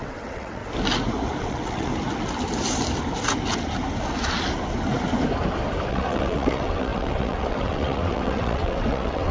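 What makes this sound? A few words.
river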